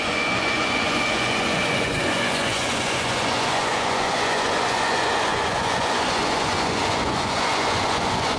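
EF210 electric locomotive and its container freight train passing through at speed. A steady high whine fades out about three seconds in, and then the loud, steady rush and rumble of the container wagons' wheels goes on.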